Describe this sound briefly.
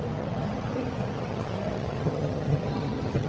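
Steady hum and murmur of a large, busy exhibition hall.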